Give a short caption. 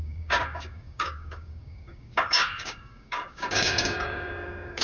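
Steel parts being handled, set down and knocked into place on a steel welding table: a long series of sharp metal clanks and knocks, several of them loud.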